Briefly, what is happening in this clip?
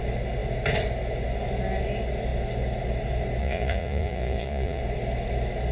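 Trumpet mushroom steaks sizzling in oil in a cast-iron skillet, over a steady low hum.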